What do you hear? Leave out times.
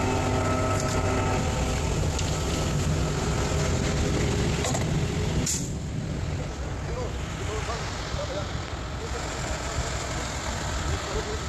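A heavy truck's engine running, with wind rushing on the microphone.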